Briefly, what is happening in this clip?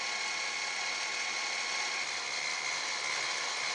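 Benchtop mini mill running with a stub drill boring a series of holes into a steel block. The spindle motor and gearing give a steady whine over the noise of the cutting.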